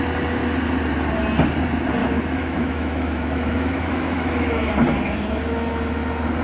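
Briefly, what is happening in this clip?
JCB crawler excavator's diesel engine running steadily under load with a droning hydraulic whine that wavers as the arm and bucket work. The bucket digs at the rock face, with a few sharp knocks and scrapes of stone against the steel bucket scattered through.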